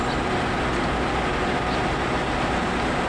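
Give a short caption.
Steady drone of aircraft ground support machinery running beside a parked airliner-sized turboprop whose engines are off.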